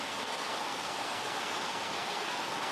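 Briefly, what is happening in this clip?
Fast-flowing stream rushing and churning over rocks and boulders: a steady, unbroken roar of water.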